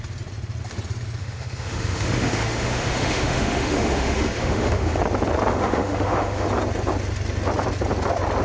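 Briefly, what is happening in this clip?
ATV (quad bike) engine running steadily while riding over a rough gravel track.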